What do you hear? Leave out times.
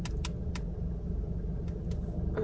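Steady low rumble with a faint hum.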